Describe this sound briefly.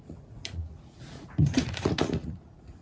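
Cats scuffling and play-fighting on a rug: a string of short rustles and taps.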